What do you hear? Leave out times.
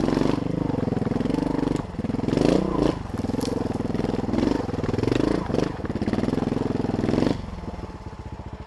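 Dirt bike engine revving up and down with the throttle while riding over rough ground, with scattered knocks.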